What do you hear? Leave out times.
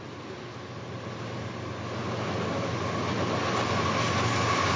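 Freight train led by GE ES44AC and AC4400CW diesel locomotives going by.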